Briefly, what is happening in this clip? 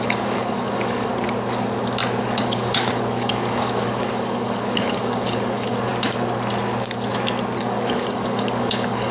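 Light, sharp metallic clicks at irregular intervals from a lock pick and tension wrench working the spool-pinned pin-tumbler cylinder of a Brinks brass padlock, as pins are set one by one, over a steady low hum.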